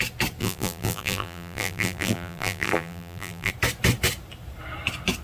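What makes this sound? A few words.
paintbrush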